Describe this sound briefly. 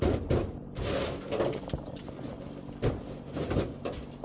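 Snow crunching and scraping on a truck's sheet-metal hood, with irregular knocks against the metal.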